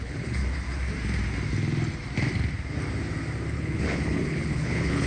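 A motor vehicle engine running with a wavering pitch, growing louder toward the end.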